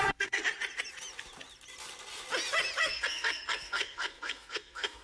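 A loud pitched cry lasting about half a second, then a person laughing in quick, breathy bursts, densest about two and a half seconds in.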